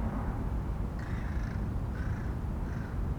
berlin: mergenthalerring - A100 - bauabschnitt 16 / federal motorway 100 - construction section 16: abandonned allotment
abandonned allotment (destroyed in february 2014)
sizzling noise of a reed screen fence, someone using an angle grinder, different birds, 2 local trains passing by and the distant drone of traffic
the motorway will pass the east side of this territory
the federal motorway 100 connects now the districts berlin mitte, charlottenburg-wilmersdorf, tempelhof-schöneberg and neukölln. the new section 16 shall link interchange neukölln with treptow and later with friedrichshain (section 17). the widening began in 2013 (originally planned for 2011) and shall be finished in 2017.
january 2014